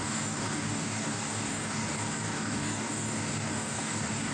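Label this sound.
speedboat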